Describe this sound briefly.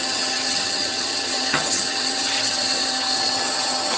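High-pressure washer running steadily, its motor and pump whining under a hissing water jet that is sprayed onto a motorcycle's engine.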